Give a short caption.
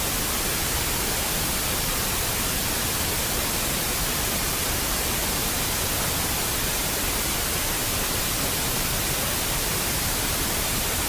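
Steady, even hiss of static noise, strongest in the high end, with nothing else standing out of it.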